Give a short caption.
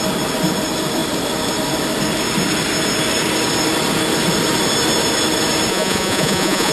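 Web offset printing press running in production as the printed paper web passes through: a loud, steady mechanical noise with several constant high tones.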